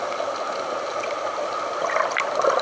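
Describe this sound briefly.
Steady underwater rushing noise heard through a camera's waterproof housing, with a few scattered sharp clicks.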